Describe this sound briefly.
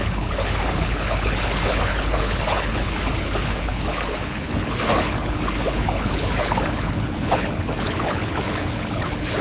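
Small waves lapping and splashing against the rocks of a riverbank, over a steady low rumble.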